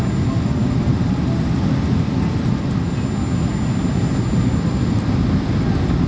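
Steady low rumble of engines and rushing air heard inside the cabin of a Boeing 777-200ER airliner during its descent on approach.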